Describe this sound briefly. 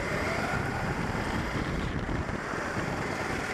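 Hobby King Trooper 1/10-scale 4x4 short course truck at speed, heard from a camera mounted on it: the electric motor and gears whine, rising in pitch several times as it accelerates out of the corners.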